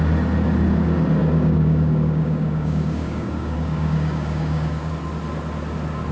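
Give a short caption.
Chiltern Railways diesel multiple unit pulling out of a station.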